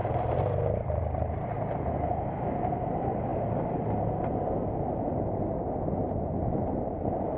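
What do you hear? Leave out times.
Motorcycle engine running steadily while riding along a rough dirt track, heard from a camera on the bike, with wind on the microphone.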